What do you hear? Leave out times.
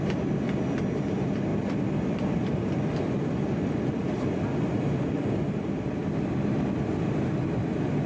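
Steady rumble and rush of air inside the cabin of an Airbus A321 jet airliner on approach.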